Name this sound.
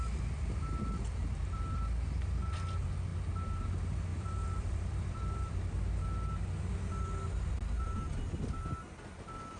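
backup alarm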